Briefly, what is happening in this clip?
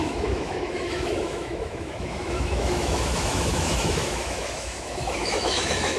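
Freight train of autorack cars passing close by: a loud, steady rumble of steel wheels running on the rails.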